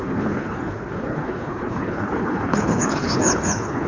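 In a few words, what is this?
bird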